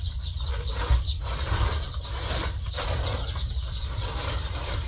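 A brooder full of day-old chicks peeping without pause, many short high chirps overlapping. Underneath is the rustle of a plastic tarp being spread over the box.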